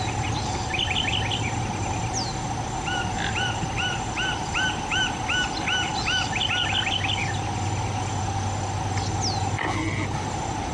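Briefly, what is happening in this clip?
Wild birds calling in a rural outdoor ambience.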